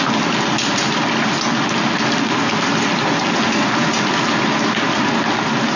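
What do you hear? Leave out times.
Battered seafood deep-frying in a commercial fryer: hot oil sizzling and crackling steadily, with scattered sharp pops.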